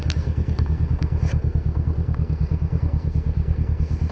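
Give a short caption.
Vehicle engine running steadily at road speed, a fast, even low pulsing.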